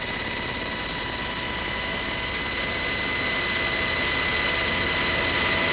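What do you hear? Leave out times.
UH-60 Black Hawk helicopter heard from inside the cabin in flight.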